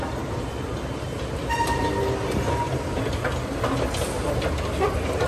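Steady low rumble of a metro train in an underground station, with a short steady whining tone heard twice, once near the start and once about halfway through.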